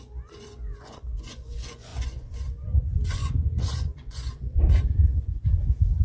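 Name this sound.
scraping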